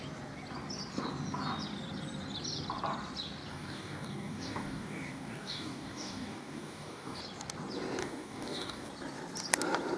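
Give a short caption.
Small birds chirping repeatedly over a steady low background noise.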